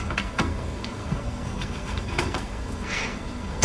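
A few faint, scattered light clicks and taps of small screws and a screwdriver being handled and set down on a desk beside an opened laptop.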